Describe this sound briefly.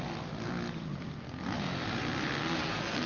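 Motocross motorcycle engines racing on the track, revving up and down repeatedly as the riders accelerate and shift, with more than one bike heard.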